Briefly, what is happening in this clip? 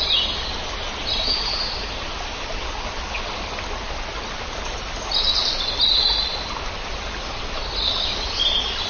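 Outdoor ambience: small birds chirping and singing on and off over a steady background hiss.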